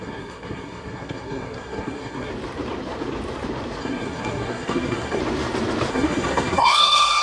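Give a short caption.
LNER K4 three-cylinder 2-6-0 steam locomotive No 61994 working a goods train, its steam exhaust growing steadily louder as it approaches.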